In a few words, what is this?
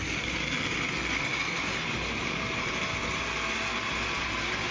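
blender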